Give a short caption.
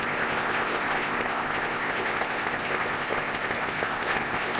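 Theatre audience applauding steadily.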